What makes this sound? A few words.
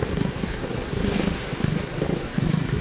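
cat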